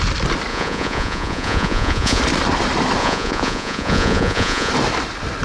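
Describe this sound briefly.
Mountain bike riding down a rough, rocky trail: a continuous rumble of tyres on loose ground, with the bike rattling and many sharp knocks from hits on rocks and roots.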